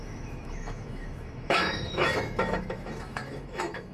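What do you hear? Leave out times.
Pieces of steel clinking together.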